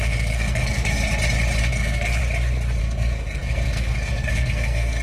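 1969 Dodge Super Bee's 440 V8 idling steadily, heard from behind the car at the exhaust.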